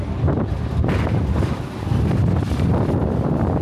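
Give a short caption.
A Hong Kong double-decker tram running along its rails, a loud low rumble heard from the upper deck, with wind on the microphone.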